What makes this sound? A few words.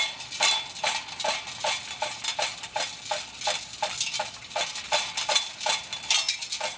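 stove pump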